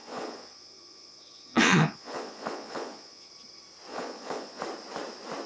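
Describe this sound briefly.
Magnificent riflebird's wings in display.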